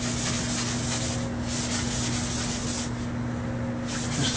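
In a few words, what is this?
abrasive pad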